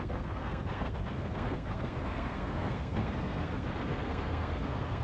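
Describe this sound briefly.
Wind rushing over a GoPro Hero 7's microphone on a moving motorcycle, mixed with the bike's running and road noise.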